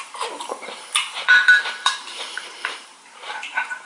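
Chopsticks clinking against a glass bowl while picking up kimchi. There are a few sharp clinks with a brief glassy ring, loudest between one and two seconds in, and fainter taps near the end.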